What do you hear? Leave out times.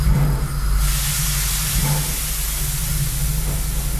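Pere Marquette 1225, a Lima-built Berkshire steam locomotive, standing under steam with a steady low rumble and a few soft knocks at uneven intervals.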